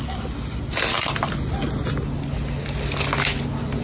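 Footsteps crunching on dry needle litter, twice, about a second in and again around three seconds in, over a low steady hum.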